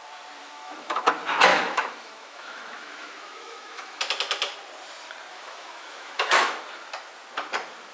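Hotel room door being unlocked, opened and shut: a click and a loud rush about half a second in, a quick run of clicks from the latch and handle near the middle, a heavier knock of the door later, then a few lighter clicks.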